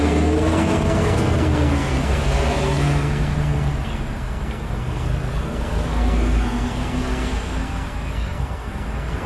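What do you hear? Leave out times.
Motor vehicle engine running.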